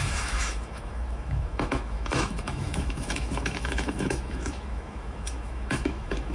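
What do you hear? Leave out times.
Scattered light clicks, taps and rustles of hands working on a Launch X-431 Pro Mini scan tool's plastic case, its battery lead and a screwdriver.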